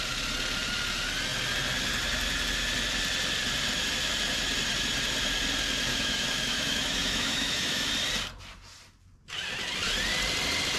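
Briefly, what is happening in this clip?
Handheld power drill with a plain metal bit drilling out the pins of a seat bracket: a steady motor whine under load.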